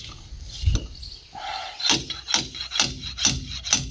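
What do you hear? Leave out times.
Hand work with a metal tool on the top of a dump trailer's telescoping hydraulic cylinder ram.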